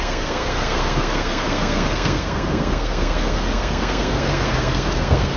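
Steady rushing noise with a low, even hum beneath it.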